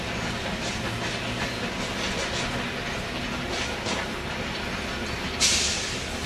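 A train of passenger coaches rolls slowly past over pointwork, wheels clicking over rail joints above a steady low drone. A short, sharp hiss cuts in about five and a half seconds in.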